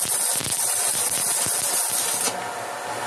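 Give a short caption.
Stick (arc) welding steel rods to a steel frame: crackling, hissing arc in several bursts.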